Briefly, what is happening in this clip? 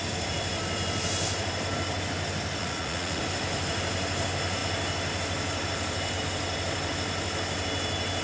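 Train locomotive running, heard from inside the driver's cab: a steady low engine hum with faint, even whining tones above it.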